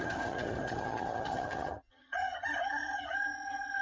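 A rooster crowing once: a long held call that wavers at the start and then holds steady, coming in a little over two seconds in after a brief drop-out. Before it, a noisy background with scattered clicks.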